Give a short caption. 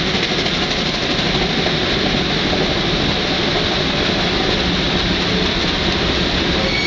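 Shay geared steam locomotives working upgrade, heard from a passenger car close behind: a loud, steady mix of exhaust and running gear.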